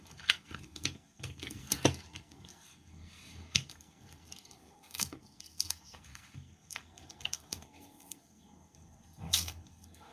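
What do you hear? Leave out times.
Scattered small clicks and light knocks of plastic being handled: cable connectors unplugged from the circuit board of an IKEA VINDRIKTNING air-quality sensor and its plastic case halves set down on a work mat.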